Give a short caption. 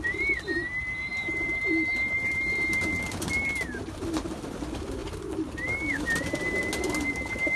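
Racing pigeons cooing in a loft, many low coos overlapping throughout.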